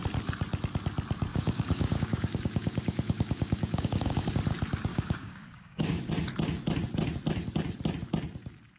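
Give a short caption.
Several machine guns firing fully automatic, loud and rapid.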